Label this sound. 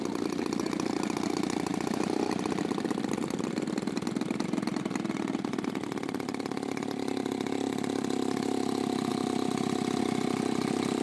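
engine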